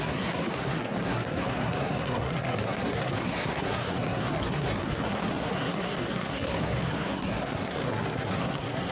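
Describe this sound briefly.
Mascletà firecrackers (masclets) strung on overhead cords exploding in a dense, unbroken rattle of bangs.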